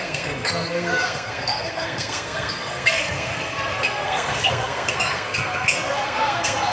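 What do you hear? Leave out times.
Basketball dribbled and bouncing on a hardwood gym floor during play, amid background voices.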